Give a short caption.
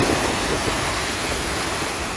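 Small wind-driven lake waves breaking and washing up onto a pebbly shore.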